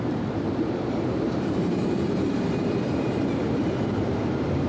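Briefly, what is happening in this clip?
Helsinki city trams, older high-floor Valmet articulated cars, running on street track amid road traffic: a steady rumble of tram and traffic.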